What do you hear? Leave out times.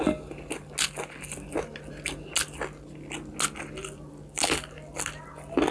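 A person chewing and crunching fried salted fish and rice eaten by hand, close to the microphone, with many sharp wet mouth clicks and crackles. A faint steady hum runs underneath.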